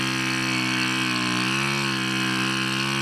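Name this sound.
motorcycle engine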